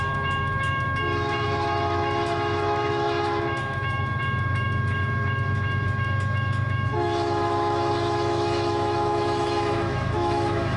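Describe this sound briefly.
BNSF ES44AC diesel locomotive sounding its multi-chime air horn in a series of blasts, mostly long with a short one among them. The diesel engine drone grows louder as it approaches, and the last blasts drop in pitch as it passes.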